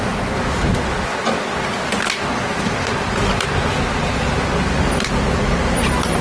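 Asus laptop keyboard keys being pressed: a few irregular, separate key clicks, as a newly fitted replacement keyboard is tested, over a steady background hiss.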